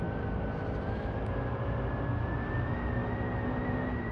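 Bajaj Pulsar RS200's single-cylinder engine running at a steady road speed, with wind rushing over the microphone. A thin whine rises slowly in pitch.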